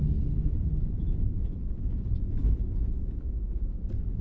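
Steady low rumble of a vehicle driving along a road: engine and road noise. A few brief louder thumps come through, about two and a half seconds in and near the end.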